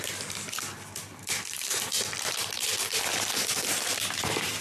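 Clear plastic wrapping on a boxed notebook crinkling as the box is handled, with a few soft cardboard scrapes and taps at first. The crinkling gets loud and dense about one and a half seconds in.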